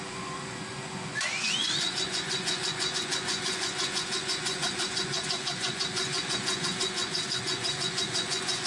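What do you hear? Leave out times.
Borghi brush tufting machine running. It hums steadily.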